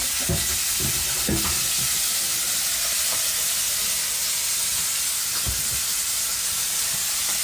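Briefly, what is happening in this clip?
Food sizzling steadily in a hot pan on a gas stove, with a few light knocks of a utensil against the cookware now and then.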